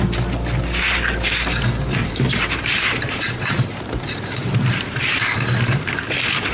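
Metal tweezers poking and scraping gritty potting granules in a small clay pot, with many small irregular clicks and scratchy rattles of the grit.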